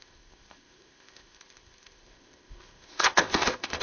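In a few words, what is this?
electric ratchet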